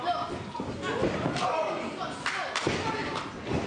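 Wrestlers' strikes and bodies hitting the ring, a handful of sharp smacks and thuds with two close together a little past the middle, over the voices of the crowd.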